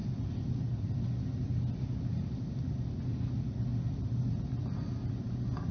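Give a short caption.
Steady low background rumble with a low hum, unchanging throughout.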